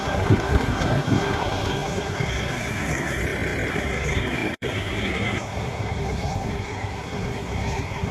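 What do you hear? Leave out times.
Diesel engine idling steadily.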